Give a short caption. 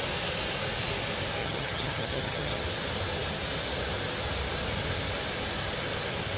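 Canister wet-and-dry vacuum cleaner running steadily: a dense rushing noise with a thin, steady high whine over it.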